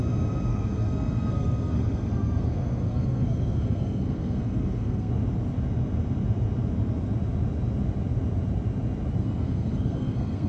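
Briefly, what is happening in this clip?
Cabin noise of an Airbus A330-203 on descent, heard inside beside its wing-mounted GE CF6-80E1 turbofan: a steady low roar.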